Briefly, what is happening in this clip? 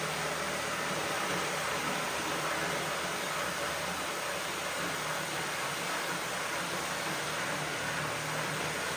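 Corded reciprocating saw running steadily, its blade cutting through a wooden board.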